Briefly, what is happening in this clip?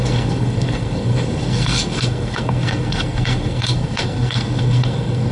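Small T5 Torx screwdriver turning a screw out of a laptop's plastic bottom cover: light, irregular clicks and scratches of the bit and screw, with fingers shifting on the panel, over a faint steady low hum.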